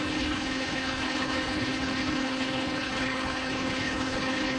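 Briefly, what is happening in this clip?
The single electric motor and propeller of a TBS Caipirinha 2 flying wing running at steady cruise throttle, giving an even whine that holds its pitch, over a steady rush of air.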